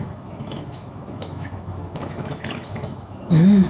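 Coconut water being sipped and swallowed from a bottle, with faint wet mouth clicks, then a short, louder hummed 'mm' about three seconds in.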